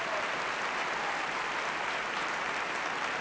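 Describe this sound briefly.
A church congregation applauding steadily.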